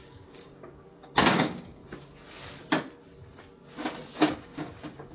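Heavy thuds and knocks of cement bags and a man's weight shifting on a steel dump truck bed: one loud thump about one and a half seconds in, then three sharper knocks.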